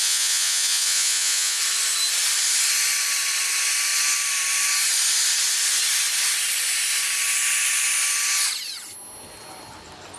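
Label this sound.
mitre saw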